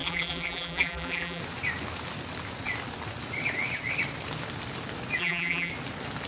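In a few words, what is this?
birds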